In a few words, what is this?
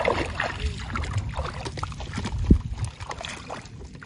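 fish handling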